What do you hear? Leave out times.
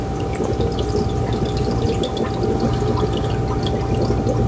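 Aquarium water trickling and dripping: many small, irregular drips and pops over a steady low hum.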